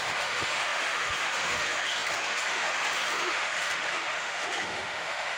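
Model train running past on its track: a steady whirring rattle of motor and wheels, with a few light clicks.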